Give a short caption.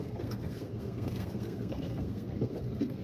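Yamaha 15 hp outboard motor running steadily as the small boat trolls, with water splashing along the fibreglass hull and wind.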